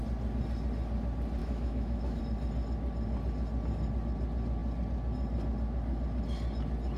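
Diesel locomotive engine running under way, heard close by from on board: a loud, deep rumble with a fast, even pulse, over the noise of the moving train.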